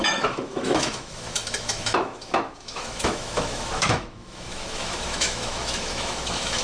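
A plate being lifted out of a microwave and set down on a counter, with scattered clatter and several sharp knocks in the first half, one of them the microwave door being shut. After that, a steady sizzle of bacon cooking in a skillet.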